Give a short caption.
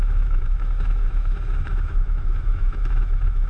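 Touring motorcycle cruising at steady road speed: a constant low rumble of engine and wind buffeting the bike-mounted camera's microphone.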